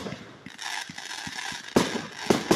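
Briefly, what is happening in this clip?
Super Mom 191-shot consumer firework cake firing.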